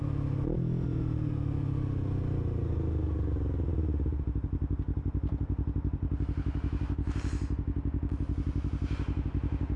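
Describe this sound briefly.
Yamaha MT-03's parallel-twin engine through an Arrow Thunder full-system exhaust. The engine note falls as the bike slows.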